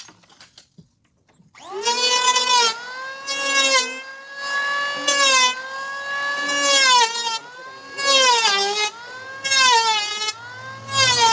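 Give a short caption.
Electric hand planer whining as it shaves a wooden plank.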